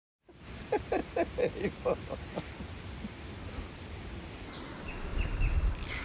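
A bird calling outdoors: a quick run of about eight short falling notes, after a second of dead silence. Near the end there is a low rumble with rustling, and a few fainter high chirps.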